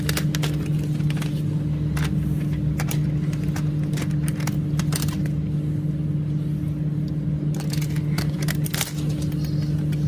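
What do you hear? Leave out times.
A steady low machine hum from bench equipment.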